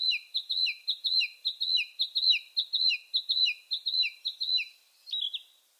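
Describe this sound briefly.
A songbird singing: two short calls.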